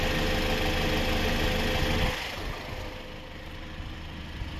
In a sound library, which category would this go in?
Sound effects > Other mechanisms, engines, machines